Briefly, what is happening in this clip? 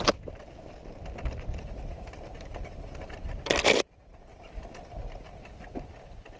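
Yamaha YZ dirt bike coasting down a forest trail with its engine switched off, heard from a helmet camera: tyres rolling over dirt and leaves, the chassis rattling, and wind on the microphone.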